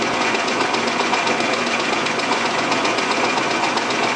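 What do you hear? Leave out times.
Metal lathe starting up and running steadily under power, its drive and gearing giving a dense steady whine and rattle, while a cutting tool works a 3/4-inch rod.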